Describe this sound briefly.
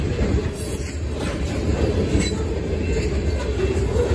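Loaded covered hopper cars of a sand train rolling past on steel rails: a steady, heavy rumble of wheels and trucks, with a few sharp clicks.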